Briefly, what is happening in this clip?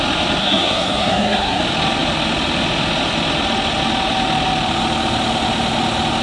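JCB 4DX backhoe loader's diesel engine running steadily while the backhoe arm and loader are worked. Faint whining tones come and go over the engine sound.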